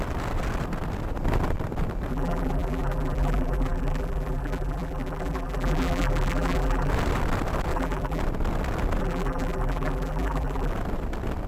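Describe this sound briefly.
Wind rushing over a helmet-camera microphone on a motorcycle at speed, with the bike's engine running underneath. The rush swells and eases a few times.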